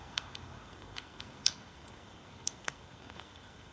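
Plastic Lego pieces clicking and tapping as they are handled and pressed onto a model: a few sparse, small, sharp clicks, the loudest about one and a half seconds in.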